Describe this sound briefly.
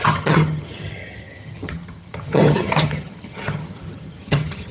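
Clicks, knocks and light clatter of a small plastic satellite receiver and its power-adapter plug and cables being handled and connected on a workbench.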